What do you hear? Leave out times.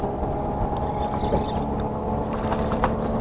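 Boat motor running steadily, a low even hum with water and wind noise, with a couple of faint clicks.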